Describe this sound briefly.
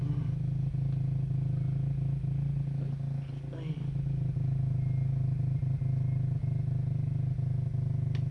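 Single-cylinder dirt bike engine running at low revs with a rapid, even chug as it crawls over steep mud and loose ground.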